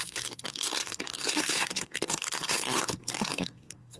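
Foil wrapper of a football trading card pack crinkling and tearing as it is opened by hand, a dense run of rustling that stops about three and a half seconds in.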